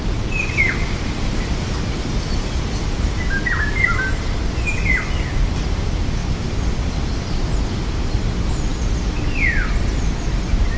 Gmina Lubiszyn, Polen - Palace
At a beautiful former hunting palace in the midst of the woods, a bird with a peculiar cry sang for us.
Poland, 27 July 2013, 17:00